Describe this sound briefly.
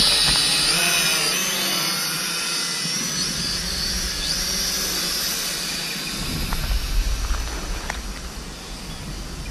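Small toy quadcopter's propeller motors whining overhead, the pitch wavering as it manoeuvres and fading as it climbs away.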